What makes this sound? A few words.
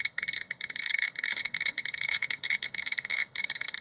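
Geiger counter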